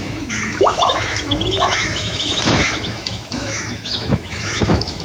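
Muscovy ducklings peeping faintly in short, rapid high chirps, with a few sharp clicks.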